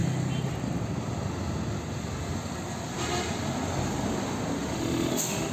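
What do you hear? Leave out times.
Road traffic noise as an Isuzu car-carrier truck loaded with cars drives past close by, its engine humming. Motorcycles are passing too.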